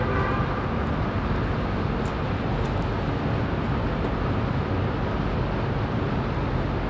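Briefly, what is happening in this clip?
Steady city street ambience: a continuous low rumble of traffic noise.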